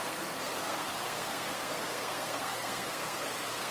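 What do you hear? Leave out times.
Steady rushing noise with a faint low hum, the even background of a street-food stall's cooking area; no separate clinks or knocks stand out.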